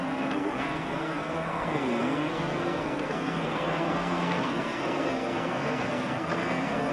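Two-stroke engines of stand-up jet skis running at speed, their pitch rising and falling as the riders work the throttle through turns.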